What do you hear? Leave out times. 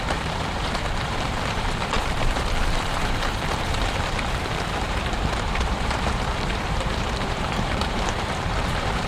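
Steady rain, an even hiss throughout. A few sharp clicks and knocks break through it.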